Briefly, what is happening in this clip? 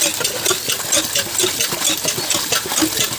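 Cast-iron tubewell hand pump worked fast.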